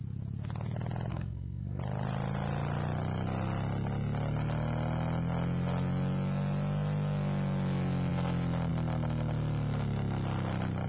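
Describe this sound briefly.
A 4-inch Silvercrest subwoofer in a ported enclosure playing a 1–50 Hz sweep at extreme cone excursion.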